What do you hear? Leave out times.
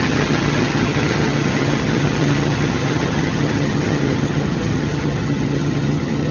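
Yak-52 nine-cylinder M-14P radial engine and propeller running steadily through a loop, with rushing air, heard from inside the cockpit.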